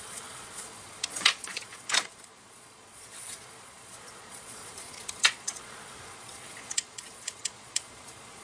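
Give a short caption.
Scattered light clicks and taps from handling a soldering iron and solder wire at a circuit board, over a faint steady hiss.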